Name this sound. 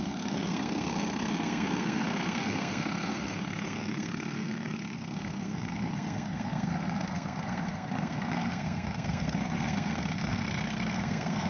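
racing kart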